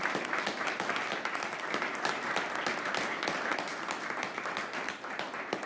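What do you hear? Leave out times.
A small audience applauding.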